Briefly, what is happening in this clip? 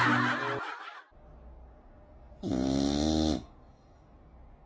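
A cat snoring in its sleep.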